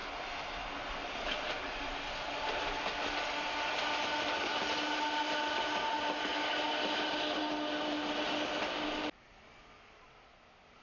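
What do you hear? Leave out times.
A train passing close by, its wheels on the rails joined by a steady hum.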